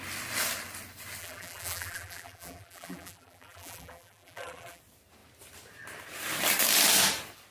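Clear plastic packing bag rustling and crinkling as it is pulled off a cardboard appliance box, in a few short bursts and then a long, much louder rustle about seven seconds in.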